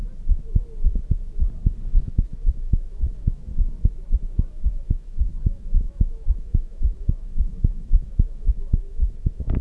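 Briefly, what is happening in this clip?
A person's heartbeat after exercise: a steady run of low thuds.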